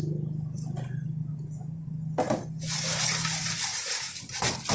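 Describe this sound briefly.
French fries being tossed in a stainless steel bowl: a steady rushing rattle of fries sliding over the metal.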